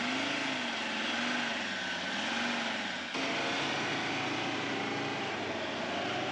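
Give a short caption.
Ford Ranger's engine labouring as it tries to drag a caravan through soft sand on fully inflated tyres.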